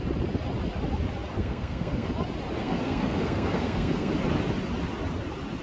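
Wind buffeting the microphone over the wash of sea surf, a steady rushing that swells a little from about two and a half to four and a half seconds in.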